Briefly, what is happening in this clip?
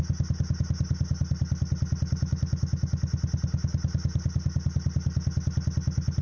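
Honda Forza Z big scooter's 249 cc single-cylinder four-stroke engine idling steadily through Wirus Win twin stainless-steel mufflers: an even run of rapid exhaust pulses, with the ticking intake pulses of its billet-end air-cleaner kit heard as well.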